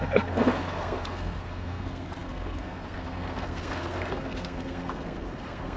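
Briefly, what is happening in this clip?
Steady low drone of a distant engine, such as a work ship or harbour machinery across the water.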